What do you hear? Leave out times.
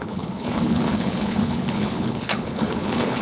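Marbled beef steak sizzling on the wire grate of a tabletop ceramic grill over open flame, a steady hiss with scattered crackles and pops.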